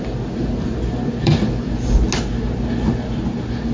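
Two light, sharp clicks a little under a second apart, the first louder, from small hard objects knocking together while rocks are handled during gluing.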